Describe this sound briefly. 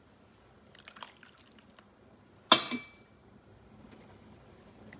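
Chicken broth ladled through a fine-mesh metal strainer into a steel pot, pouring and dripping faintly.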